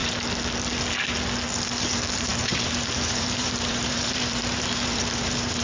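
Blackened hogfish fillets frying in oil and butter in a pan: a steady crackling sizzle, with a couple of light clicks about a second in and near three seconds.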